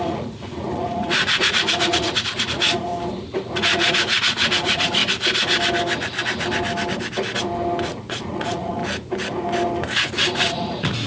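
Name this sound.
sanding block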